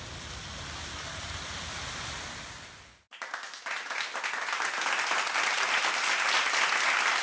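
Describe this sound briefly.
Steady rushing and splashing of many fountain water jets, with a low rumble underneath.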